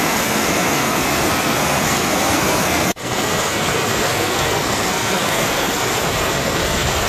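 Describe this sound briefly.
Fast-flowing river rushing over rapids and small cascades.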